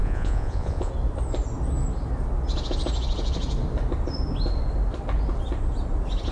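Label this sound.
birds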